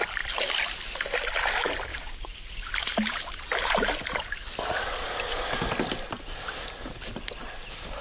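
Water splashing and irregular knocks and clicks at a small fishing boat as a hooked perch is brought in and handled, with a longer wash of splashing about halfway through.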